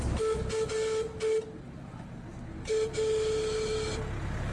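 Locomotive whistle on a diesel-converted Krauss narrow-gauge locomotive: two blasts about a second apart, the first choppy and broken into short toots, the second a steadier toot. Each is one steady tone with a hiss over it.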